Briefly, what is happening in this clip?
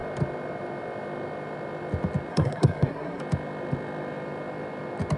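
ASUS X543UA laptop's cooling fan running steadily with a hum and several whining tones, a noise likened to a jet engine on a laptop described as broken down. Irregular sharp clicks come over it in clusters.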